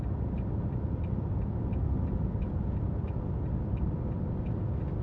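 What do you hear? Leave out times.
Semi-truck's diesel engine and road noise heard from inside the cab while driving.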